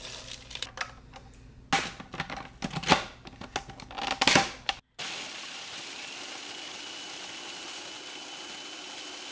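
Sugar cones being crushed by hand inside a food processor bowl, with irregular crackling and crunching. About four and a half seconds in, the food processor motor starts and runs steadily with a high whine, chopping the cones into fine crumbs. It cuts off near the end.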